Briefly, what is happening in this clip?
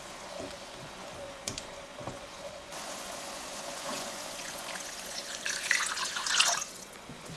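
Wine-and-stock liquid simmering in a stainless steel sauté pan, a steady bubbling hiss. Several sharp metal clinks come as tongs and a lid meet the pan.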